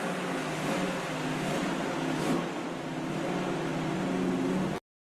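Freshly rebuilt small-block Chevrolet V8 with Holley Sniper EFI running steadily on its first start-up, a new camshaft and aluminum heads being run in. One brief click about two and a half seconds in; the sound cuts off suddenly about four and a half seconds in.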